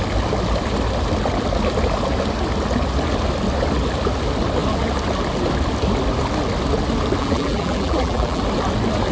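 Steady rush and trickle of running water, with no separate splashes standing out.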